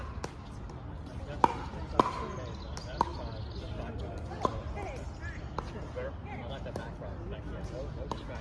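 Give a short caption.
Pickleball paddles striking the ball on other courts: irregular sharp pops.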